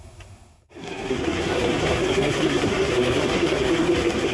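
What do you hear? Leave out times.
Maytag MVWP575GW top-load washer spinning its tub.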